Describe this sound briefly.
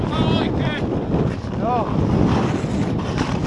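Wind rushing over the microphone of a body-worn action camera as an ice-cross skater races down an ice track at speed, with the skate blades scraping and carving on the ice.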